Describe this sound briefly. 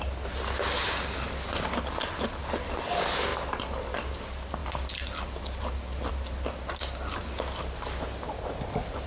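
Boiled velvet bean (Mucuna) pods being split open by hand and the beans chewed close to the microphone: scattered soft clicks and crackles.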